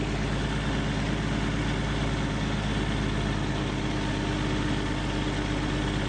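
6x6 army truck's diesel engine running steadily while the truck crawls through a turn, heard from inside the cab.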